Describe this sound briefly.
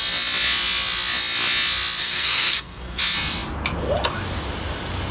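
Power sanding in the workshop: a wooden knife handle pressed against a spinning abrasive wheel on a bench grinder, the grinding noise starting and stopping as the wood is put to the wheel and lifted away.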